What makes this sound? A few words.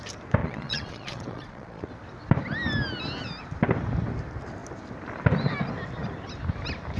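fireworks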